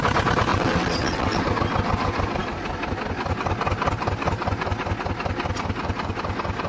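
Swaraj 724 tractor's diesel engine running steadily with an even, regular firing beat, heard from the seat just behind the upright exhaust stack.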